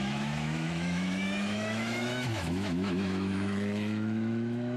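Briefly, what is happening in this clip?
Hyundai i20 N Rally2 rally car driven flat out. Its turbocharged four-cylinder engine note climbs and drops again and again as it shifts gears and lifts for corners.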